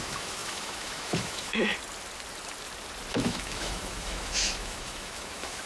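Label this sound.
tapping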